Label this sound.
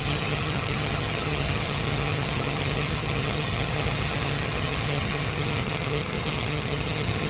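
dredger engine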